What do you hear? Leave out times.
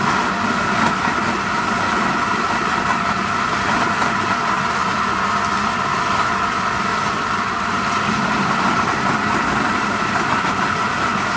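Electric vegetable chopper's motor, rated about 400 watts, running steadily with a constant whine.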